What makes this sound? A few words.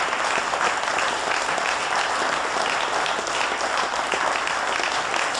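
applause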